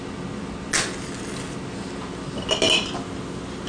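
A single sharp click about a second in, then near the end a short scratch and flare of a wooden match being struck on its box.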